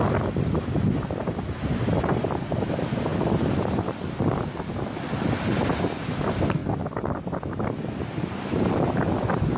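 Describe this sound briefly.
Sea waves breaking on a sandy shore, with strong wind buffeting the microphone.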